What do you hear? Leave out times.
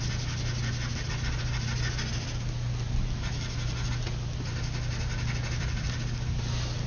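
Graphite pencil scratching and rubbing on paper in repeated shading strokes, over a steady low hum.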